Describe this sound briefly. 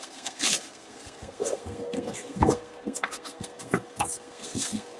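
Plastic bag crinkling and rustling as a football helmet wrapped in it is handled, with scattered light taps and knocks.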